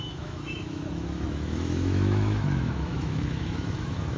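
A motor vehicle's engine passing close by, getting louder and higher in pitch to a peak just past the middle, then dropping away.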